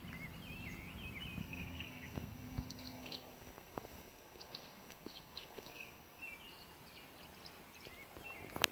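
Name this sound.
bird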